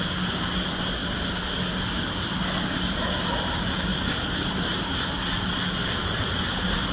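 Steady night-time insect chorus, several insects singing at once in high, continuous tones, with a faint low hum underneath.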